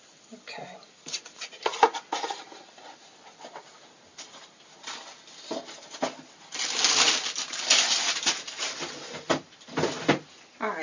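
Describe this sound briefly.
Paper and cardstock being handled and pressed down by hand: irregular rubbing and rustling of paper.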